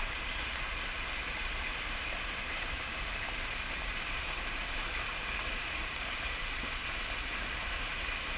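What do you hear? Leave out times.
Buffalo wing sauce sizzling in a pan on the stove, a steady hiss as the cornstarch thickens it.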